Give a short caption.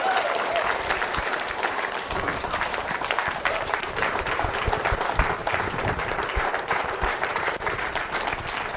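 A congregation applauding: dense, sustained clapping.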